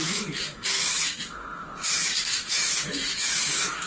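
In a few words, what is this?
spray can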